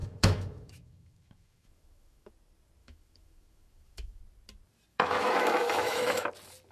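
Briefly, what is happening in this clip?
Workshop tool work.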